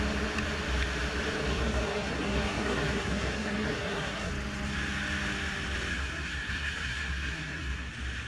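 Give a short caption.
Sport motorcycle engine running at speed, its pitch rising and falling as the bike speeds up and slows, under heavy wind rumble on the microphone.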